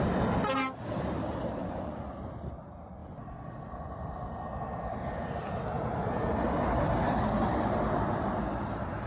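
Articulated lorries driving past, diesel engine and tyre noise swelling as one comes by close about six and a half to seven and a half seconds in. A short horn toot sounds about half a second in.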